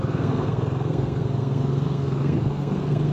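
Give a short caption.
Road traffic going by.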